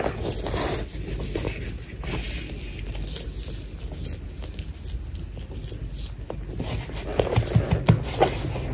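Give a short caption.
Sulcata tortoise eating: faint crunching and tearing of its food, with a few sharp clicks scattered through.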